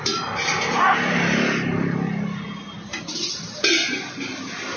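Metal clanks of utensils and pans at a street-food stall's wok station, a few sharp strikes with the loudest about four seconds in. Under them runs a steady background of street noise, with a low hum in the first half.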